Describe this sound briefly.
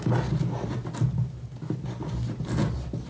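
Hands working a SharkBite push-fit valve and fittings onto a pipe stub: a long run of small clicks, taps and scrapes of plastic and metal being handled and pushed together.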